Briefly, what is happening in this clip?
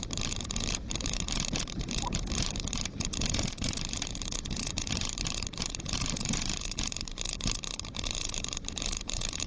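Mountain bike riding fast down a dirt and gravel single track: a steady rush of tyre and air noise with frequent rattles and knocks as the bike goes over bumps.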